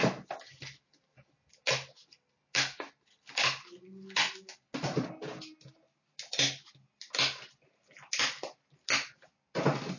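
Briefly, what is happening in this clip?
Packaging being handled and opened.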